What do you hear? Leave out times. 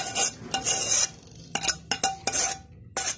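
A spatula scraping and knocking fried rice out of a wok into an aluminium pot: a fast, irregular run of scrapes and clanks, some with a short metallic ring.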